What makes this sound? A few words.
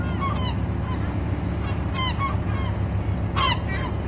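gull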